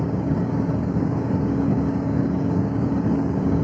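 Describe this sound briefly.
Steady engine and tyre noise of a vehicle driving, heard inside the cabin.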